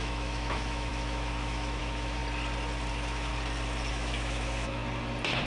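Breville Smart Oven Air's convection fan running in air-fry mode, a steady hum. The hum drops away about four and a half seconds in, and a single knock follows.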